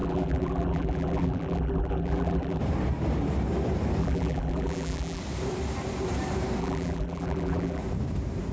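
Osaka Metro 30000 series subway train pulling out of an underground station, its running noise and a steady hum filling the platform, with a high hiss for a couple of seconds midway. The noise fades near the end as the train goes into the tunnel.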